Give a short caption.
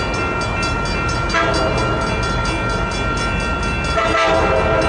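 Multi-chime air horn of a Coaster commuter train's leading cab car, sounding about eight blasts, some short and some long, as the train approaches.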